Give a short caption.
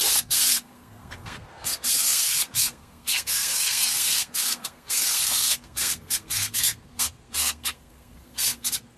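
Aerosol can of spray foam hissing in many short bursts as the foam is squirted out.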